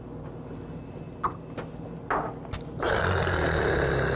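A few light clicks, then about three seconds in a man lets out a long breathy throat exhale, a 'kha' that fades over about a second and a half: the reaction to knocking back a shot of liquor.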